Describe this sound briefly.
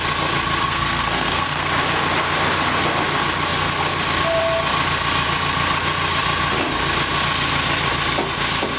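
JCB telescopic handler's diesel engine running steadily near idle, with a steady high whine over it and a few faint knocks.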